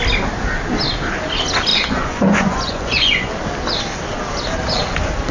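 Small birds chirping, many short falling notes in quick succession, with one short low thump about two seconds in.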